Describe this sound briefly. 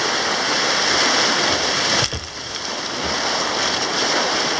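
Rushing water of river rapids: a steady, loud whitewater hiss, with a few short low thumps mixed in.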